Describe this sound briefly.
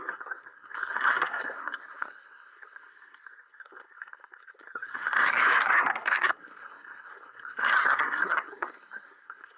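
Scuba diver underwater in a flooded cave sump.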